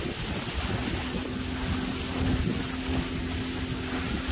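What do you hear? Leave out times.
Small fishing boat's motor running under way, with wind buffeting the microphone and the sea rushing by.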